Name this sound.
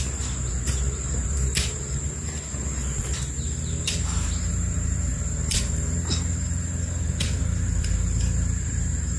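knocks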